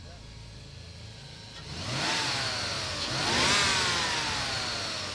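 A new 3.9-litre fuel-injected Rover V8 in a 1985 Range Rover, idling steadily and then revved twice from about one and a half seconds in. The second rev climbs higher and the revs fall away slowly back toward idle.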